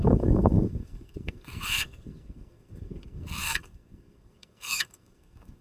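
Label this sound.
power drill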